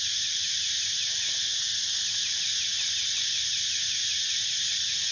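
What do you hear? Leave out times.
Steady, high-pitched drone of an insect chorus.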